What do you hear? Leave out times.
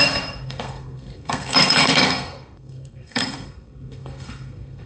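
Ice cubes dropped into a stemmed glass, clinking against the glass and each other: a few single clinks.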